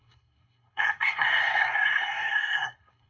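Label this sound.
rooster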